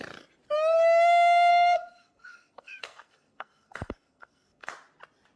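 A man laughing hard: a long, loud, high-pitched shriek of laughter held for about a second and cut off suddenly, followed by a string of short, sharp bursts.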